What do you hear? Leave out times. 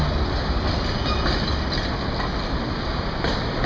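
Busy city street traffic: buses and cars pass close by with steady engine rumble and tyre noise.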